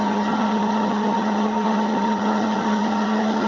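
Electric countertop blender running steadily, blending shrimp, peanuts, cashews and coconut milk into a thick purée: a steady low motor hum under an even whirring noise.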